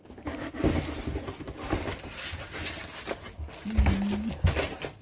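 A cardboard model-kit box being opened and its contents handled: scattered knocks, scrapes and rustling, with a brief low hum about four seconds in.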